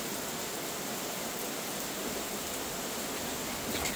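Heavy rain falling steadily, a constant even hiss with no let-up.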